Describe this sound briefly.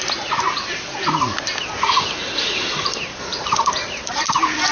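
Birds calling.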